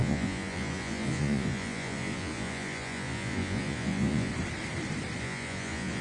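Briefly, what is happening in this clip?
Heavy rain pouring steadily.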